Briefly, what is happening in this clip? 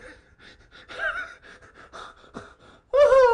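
A man gasping and breathing heavily in short breathy bursts.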